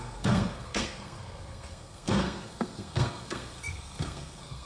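An irregular series of sharp knocks, about seven in four seconds, with the loudest ones near the start and in the middle, like hard parts striking one another.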